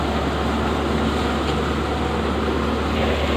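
Tractor-driven paddy thresher running steadily under load, with the tractor engine: a loud, unbroken machine noise.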